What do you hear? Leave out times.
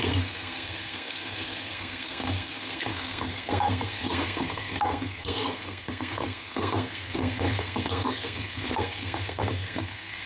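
Raw plantain slices sizzling in hot oil and onion-tomato masala in a metal kadai, stirred with a steel spoon that scrapes and clinks against the pan.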